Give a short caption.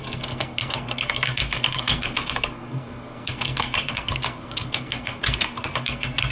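Typing on a computer keyboard: rapid runs of key clicks in three bursts, with short pauses between them.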